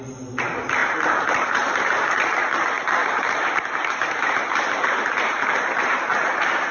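An audience applauding, many people clapping together, starting abruptly about half a second in.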